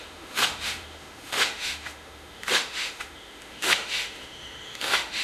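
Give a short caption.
Water splashing and dripping while manathakkali (black nightshade) leaves are washed in a bowl, with a hiss of water early on and many short, sharp drips and taps through the rest.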